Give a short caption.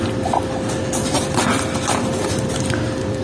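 Small cardboard box being handled and its flap opened: faint, scattered light taps and rustles.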